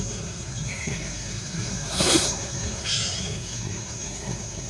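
Animal sounds over a steady high insect drone: a brief harsh noise a little after two seconds in, then a short high squeaking call that rises and falls about a second later.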